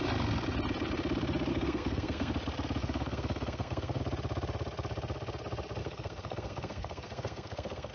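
Yamaha WR450F 2-Trac's single-cylinder four-stroke engine running with an even, rapid beat, growing gradually quieter toward the end.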